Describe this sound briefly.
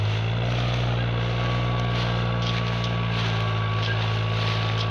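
New Holland tractor's diesel engine labouring as it pulls a trolley heavily loaded with sugarcane.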